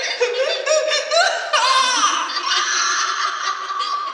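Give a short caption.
A woman's voice laughing in quick bursts that jump in pitch.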